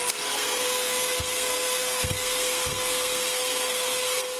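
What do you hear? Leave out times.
DC TIG welding arc from an HTP Inverarc 200 TLP at about 52 amps on thin 304 stainless steel: a steady hiss with a constant buzzing tone.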